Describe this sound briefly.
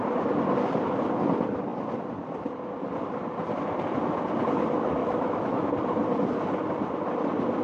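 Steady running noise of a moving passenger train heard from aboard, with wheels rumbling over the rails.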